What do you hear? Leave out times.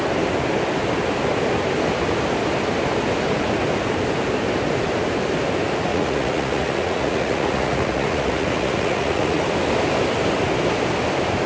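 A steady rushing noise that holds an even level throughout, with no distinct events in it.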